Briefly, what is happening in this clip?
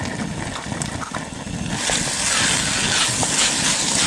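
Onions, peas and green vegetables sizzling in oil in a camping pot on a small gas stove as they are stirred with a wooden spatula.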